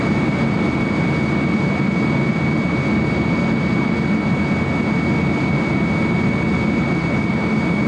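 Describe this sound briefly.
Tupolev Tu-154B-2's Kuznetsov NK-8-2U turbofans heard from inside the cabin in flight after take-off: a loud, steady deep rumble of engine and airflow noise with a steady high whine laid over it.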